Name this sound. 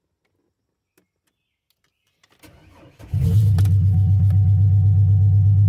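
SUV engine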